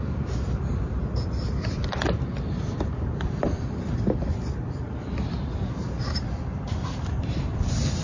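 Steady low rumble of storm wind and rain, with a handful of sharp taps and clicks scattered through it, the loudest about three and a half seconds in.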